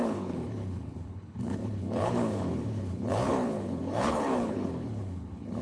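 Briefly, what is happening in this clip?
Harley-Davidson Sportster S's 1250 cc V-twin, breathing through an aftermarket full exhaust with dual exit, revved over and over in quick blips from idle, each rev rising and falling with a deep bass tone.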